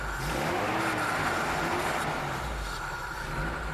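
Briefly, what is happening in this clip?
Maruti Gypsy's four-cylinder petrol engine running with its intake open for throttle-body cleaning, revved up and let back down by hand several times.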